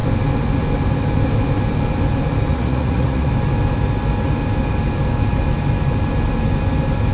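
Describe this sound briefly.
Furnace running.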